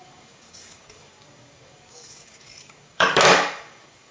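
Steel fabric scissors snipping denim softly a couple of times, then a loud clatter about three seconds in as the scissors are put down on the table.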